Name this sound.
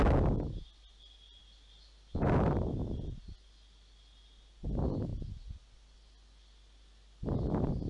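breathing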